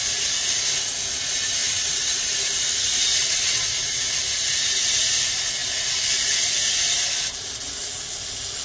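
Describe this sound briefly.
Rotary carving handpiece running a diamond bit at a few thousand RPM, grinding into wet fire agate, over the steady hiss of two dust-collection vacuums. The grinding grows louder in two long stretches.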